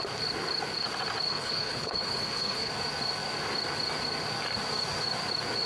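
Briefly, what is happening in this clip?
Field insects, crickets or bush-crickets, singing a steady, fast-pulsed, high-pitched trill without a break.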